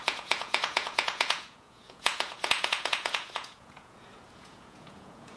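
Hand shock pump being worked in quick strokes to pressurise a mountain bike's rear air shock toward about 220 psi: two runs of rapid sharp clicks, a brief pause between them, stopping a little past halfway.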